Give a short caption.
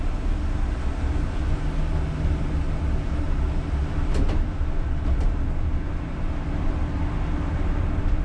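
UTTZ-6241.01 (MAZ-203T) trolleybus under way, heard from the driver's cab.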